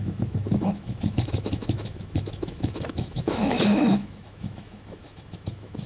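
English bulldog snuffling and rooting its face into a plush fleece dog bed, with rapid scratchy rustling of the fabric, and a loud breathy huff about three seconds in.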